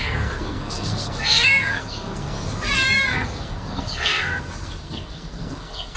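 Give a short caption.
A hungry calico stray cat meowing over and over, about eight calls, several of them long and wavering in pitch.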